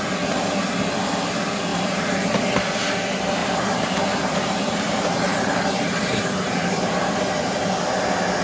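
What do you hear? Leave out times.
Bissell Pet Hair Eraser vacuum running steadily, its nozzle sucking dirt out of a plastic shop-vac canister.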